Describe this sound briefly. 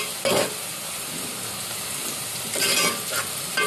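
Sliced onions frying in oil in a metal pot with a steady sizzle.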